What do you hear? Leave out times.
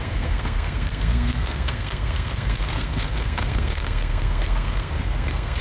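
A rabbit chewing and tearing crisp leafy greens such as curly kale and lettuce.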